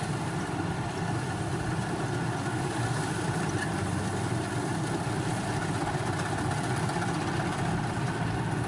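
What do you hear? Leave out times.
Kubota DC70 rice combine harvester working through lodged rice: its diesel engine and machinery drone steadily under load, with several steady hums layered together.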